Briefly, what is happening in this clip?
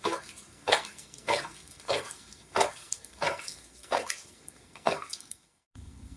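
Water splashing in a shallow bathtub as a duck bathes.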